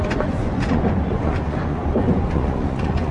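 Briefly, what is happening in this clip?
Cabin noise of a 700 series Shinkansen car running slowly into its terminal station: a steady low rumble from the running gear, with frequent short clicks and knocks.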